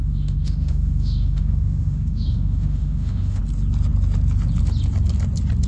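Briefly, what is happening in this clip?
Goat kid tearing and chewing fresh grass close to the microphone: a quick run of small crisp snaps and crunches over a steady low rumble.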